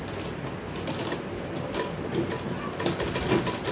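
Black domestic sewing machine stitching a seam in cloth: irregular mechanical clicking of the needle mechanism, with a quick run of clicks near the end.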